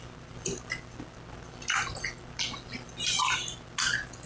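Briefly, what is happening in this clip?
Close-up chewing of fresh mango slices with shrimp paste: wet, crisp chewing and mouth sounds coming in short irregular spells.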